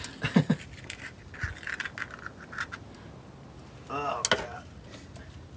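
A screwdriver clicking and scraping against the spindle nut inside a bus's rear wheel hub, in scattered short metal clinks and scrapes.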